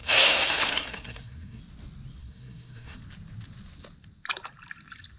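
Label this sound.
water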